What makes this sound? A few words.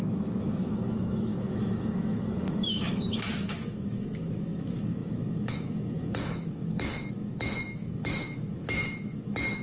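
hammer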